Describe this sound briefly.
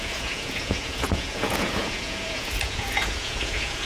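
A steady hiss with a few light knocks and clicks of a spoon, a ceramic bowl and food being set down on a wooden cutting board.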